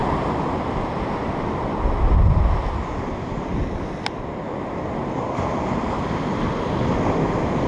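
Surf breaking and washing up a sandy beach, with wind buffeting the microphone, strongest about two seconds in. A single sharp click about four seconds in.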